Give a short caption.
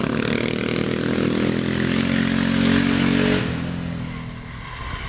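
Dual-sport motorcycle engine revving up and down as the bike rides past on a dirt track.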